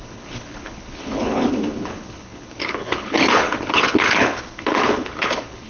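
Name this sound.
kitchen utensils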